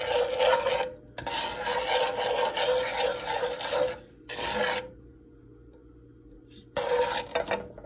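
Wooden spatula scraping and stirring across the bottom of a non-stick pan of treacle, sugar and a little water heating together while the sugar dissolves. The scraping stops about five seconds in, then comes back briefly around seven seconds.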